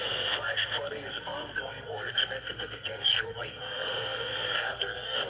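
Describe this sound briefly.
A voice speaking over a radio broadcast, with a steady hiss behind it.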